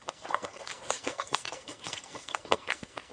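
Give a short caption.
Close-miked eating sounds.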